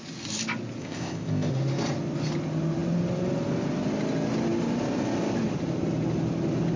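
A 2006 Lincoln Mark LT's V8 engine and tyres heard from inside the cab while driving on rough, patched pavement: a steady low drone that rises slightly in pitch between one and three seconds in, then holds, over even road noise.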